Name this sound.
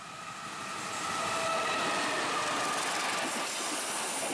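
train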